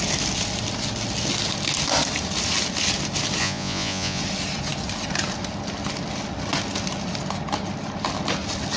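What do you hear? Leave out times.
Plastic bubble-wrap packaging being handled and rubbed by hand, crinkling and crackling irregularly.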